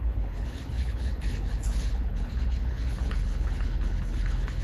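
Markers scratching and rubbing across paper in short strokes, over a steady low hum.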